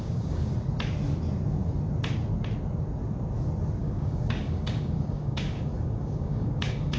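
Chalk tapping and striking against a blackboard as a structure is drawn: about ten sharp clicks at irregular intervals, over a steady low room hum.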